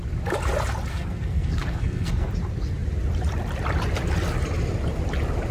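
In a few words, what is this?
water splashing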